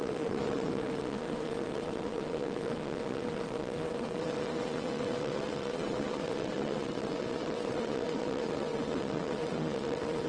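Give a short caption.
Kawasaki ZX-10R inline-four sport-bike engine under way at riding speed, heard under loud rushing wind.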